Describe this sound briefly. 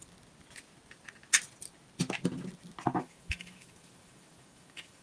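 Scattered sharp clicks and taps of plastic gaming-mouse parts and small hand tools being handled as the mouse is taken apart, with a few heavier knocks among them.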